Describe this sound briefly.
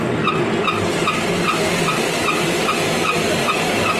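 Shop-built slewing bearing machine running, its electric motor and worm gearbox driving the large ring gear.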